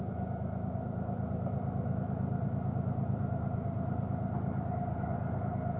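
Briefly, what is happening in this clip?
Low steady rumble of a distant Florida East Coast freight train approaching, slowly growing louder.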